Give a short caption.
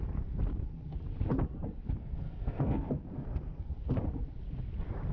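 Wind buffeting the microphone on a racing sailboat under way, over a steady rush of water along the hull. A few louder splashes break through.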